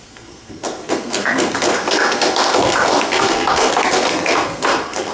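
A small audience applauding: a burst of many hands clapping that starts about half a second in and fades out near the end, lasting about four seconds.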